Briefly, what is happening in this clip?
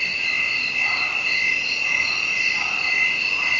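Evening insect chorus.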